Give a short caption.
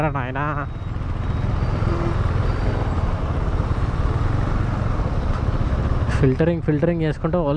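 Motorcycle engine running and road noise while riding slowly in traffic, a steady low rumble.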